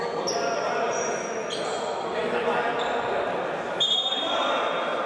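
Echoing gym-hall ambience: indistinct voices and a basketball bouncing on the wooden court, with several short high squeaks, one a little louder about three and a half seconds in.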